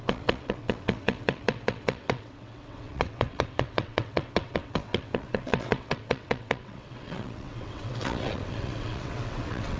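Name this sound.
knife chopping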